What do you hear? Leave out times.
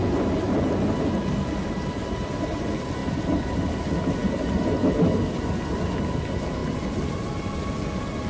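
Thunderstorm.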